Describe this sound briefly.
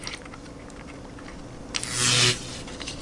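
Handheld laser pointer being screwed back together over its batteries: faint scratchy clicks and scraping of the threaded cap and fingers on the casing.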